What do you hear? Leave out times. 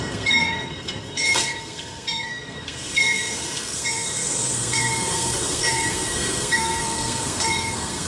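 Pacific National diesel freight locomotives passing slowly at close range, engines running.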